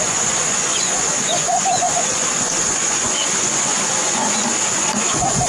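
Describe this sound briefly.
Steady high-pitched insect chorus.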